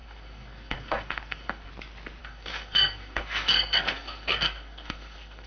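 Cup and saucer clinking against a tray as they are carried and set down: a scatter of light clinks, several with a short high ring, coming thickest in the second half.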